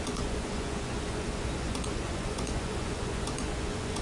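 A few faint, sharp computer mouse clicks, some in quick pairs, over near-silent room tone.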